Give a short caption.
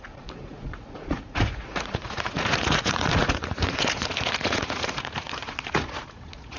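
Plastic mailer package crinkling and crackling as it is handled and torn open by hand.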